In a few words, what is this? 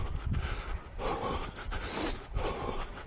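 breathing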